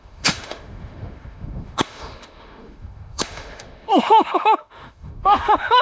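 Three shotgun shots about a second and a half apart, each a sharp crack. Near the end come two short runs of quick, falling, pitched calls.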